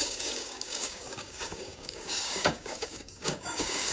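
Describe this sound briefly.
Cardboard packaging being handled: cardboard scraping and rustling.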